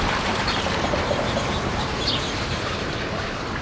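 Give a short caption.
A passing train.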